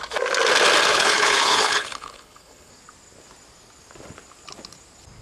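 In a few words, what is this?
pet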